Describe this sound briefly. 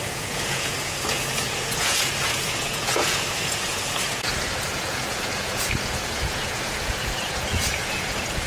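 Food sizzling gently in a steel pan, with a metal spoon scraping and clinking against the pan in several bursts as rice is stirred into the minced meat and onions.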